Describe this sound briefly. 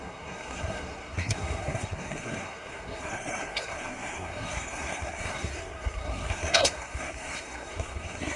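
Water swishing and splashing as a person wades through shallow river water, getting louder as he comes closer, with wind rumbling on the microphone.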